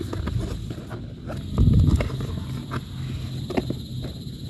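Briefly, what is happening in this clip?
Sharp plastic clicks and knocks of a small folding camp table being unfolded by hand and set down on the ground.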